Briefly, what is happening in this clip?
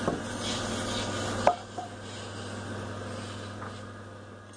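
Wood lathe running with a steady hum.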